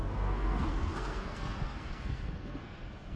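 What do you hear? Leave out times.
A vehicle passing by.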